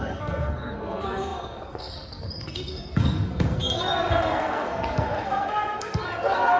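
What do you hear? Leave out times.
Indoor volleyball play in a gymnasium: several voices calling and shouting.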